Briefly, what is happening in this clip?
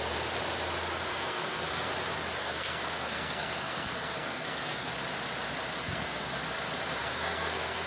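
2003 Chevrolet Trailblazer's Vortec engine running steadily at idle.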